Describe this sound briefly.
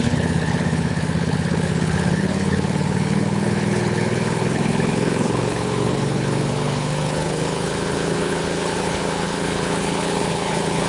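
Briggs & Stratton Vanguard V-twin engine on a riding lawn tractor running at a low, even speed.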